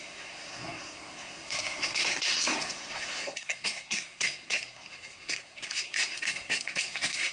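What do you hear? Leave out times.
A knife scraping the scales off a whole tilapia.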